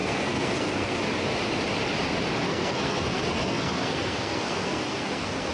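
Ocean surf washing steadily onto the beach, an even rushing noise with a little wind.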